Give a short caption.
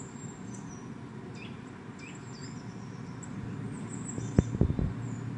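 Small songbirds chirping and trilling, high and quick, from a bird video played through computer speakers, over a steady low hum. A few low knocks come through.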